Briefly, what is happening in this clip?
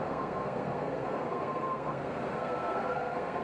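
Steady rush of airflow over the canopy of an SZD-50 Puchacz glider in flight, heard from inside the cockpit.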